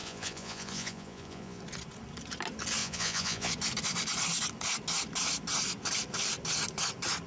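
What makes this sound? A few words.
dough handling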